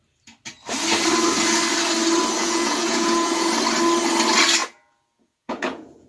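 Cordless drill boring a hole through the side of a metal one-gallon paint can with a bit that is a little dull. The drill runs steadily at full speed for about four seconds, starting about half a second in, and is followed by a couple of light knocks.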